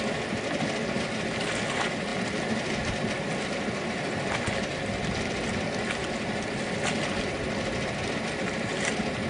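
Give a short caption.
Motor of an outrigger boat running steadily underway, a constant engine hum under the rush of water, with occasional short clicks.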